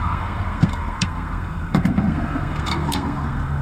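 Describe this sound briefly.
Scattered sharp clicks and knocks of plastic connectors and fuel line fittings being handled on a car's in-tank fuel pump module.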